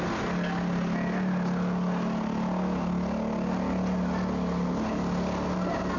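LCD flex-bonding machine running with a steady, even hum and a low drone underneath.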